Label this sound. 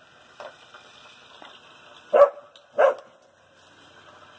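dog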